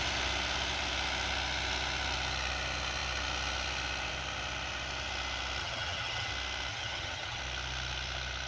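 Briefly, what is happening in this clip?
Fiat 640 tractor's four-cylinder diesel engine running steadily under load while pulling a tine cultivator.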